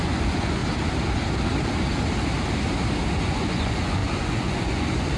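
Steady rushing of river water pouring through the open gates of a dam and churning downstream, a constant noise heaviest in the low range.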